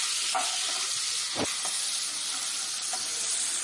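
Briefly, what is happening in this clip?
Sliced onions sizzling as they fry in hot oil in a kadai; the sizzle starts suddenly as they go in. A flat metal spatula stirs them, with frequent light scrapes and taps against the pan.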